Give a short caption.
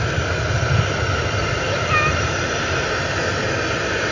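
Rhaetian Railway G 4/5 steam locomotive approaching slowly with its train: a steady low rumble and hiss.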